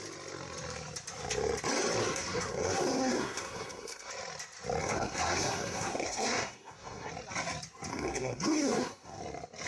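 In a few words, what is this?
tiger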